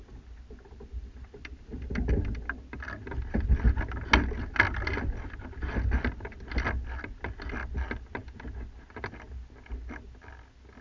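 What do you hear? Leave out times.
Wind rumbling over a mast-top action camera, with irregular flapping and rattling from the loosely set sail and mast fittings.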